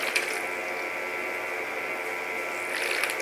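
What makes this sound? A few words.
needle driver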